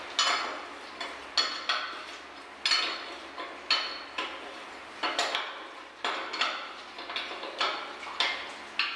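Irregular sharp metallic clinks and clanks, roughly one a second and some in quick pairs, each ringing briefly: metal tools and hoist chain striking a steel pipe flange during work on the joint.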